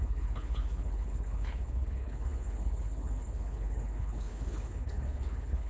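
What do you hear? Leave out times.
Steady rain on the sheet-metal roof of a prefab hut.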